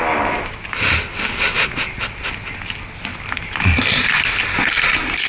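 Paper mailer envelope being slit and torn open along its end: light scratching and crinkling of paper, with denser, sharper tearing crackles near the end.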